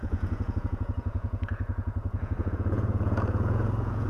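Single-cylinder Honda ATV engine running with an even, slow beat, then speeding up about two and a half seconds in as the quad moves off.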